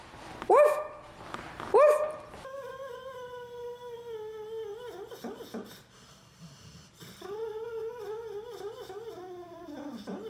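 A sleeping dog whining: two long, high whines that slowly fall in pitch, with a short pause between them. Before them come two short, sharply rising cries about a second apart, the loudest sounds here.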